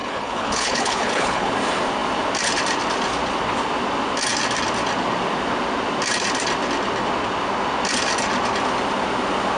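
3D-printed gear clock's drive motor being pulsed about every two seconds, each pulse giving a short burst of clicks as it kicks the balance spring and gear train, over a faint steady hiss.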